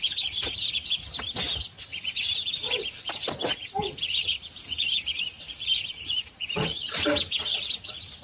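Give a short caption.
Ducklings peeping faintly, many short high-pitched chirps overlapping throughout.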